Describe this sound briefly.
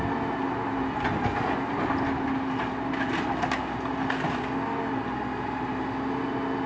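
Truck-mounted material handler (grapple loader) working with its engine running steadily, with bursts of cracking and splintering as the grapple grabs and crushes a pile of wood and household debris, a few times over.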